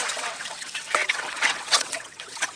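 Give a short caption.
Water splashing and trickling in a metal basin as raw chicken pieces are rinsed and handled by hand, with many short clicks and knocks.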